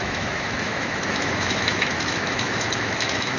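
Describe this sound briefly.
Heavy rain pouring steadily, with many sharp drop hits close by and a few low gusts of wind on the microphone.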